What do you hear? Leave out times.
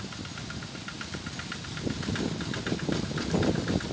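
Single-cylinder diesel engine of a two-wheel walking tractor running with an even, fast beat as it plows a flooded rice paddy.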